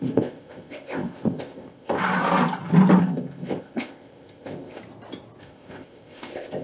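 Irregular knocks and clatter of hands and tools handling things around overhead pipes, with a brief hissing rush a little over one and a half seconds in and the loudest thump just after it.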